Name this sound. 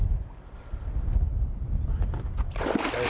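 fish splash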